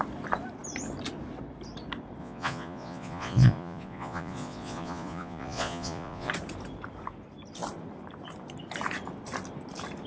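A hiker's footsteps and trekking pole crunching and clicking on a leaf-littered dirt trail, an irregular run of short crunches.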